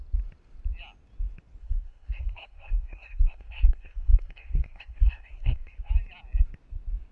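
Walking footsteps picked up as dull thuds through a body-worn camera, about two steps a second at an even pace, with faint talking behind them.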